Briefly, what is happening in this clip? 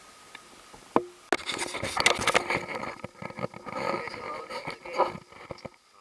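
Wind buffeting the microphone, with scattered knocks and scrapes against a wooden boat.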